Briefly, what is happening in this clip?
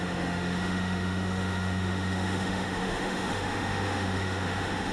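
Kubota crawler combine harvester running while it cuts rice: a steady low diesel engine hum under the constant noise of the working header and threshing machinery.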